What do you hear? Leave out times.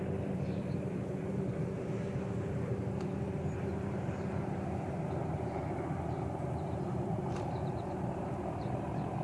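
Helicopter hovering overhead, a steady drone.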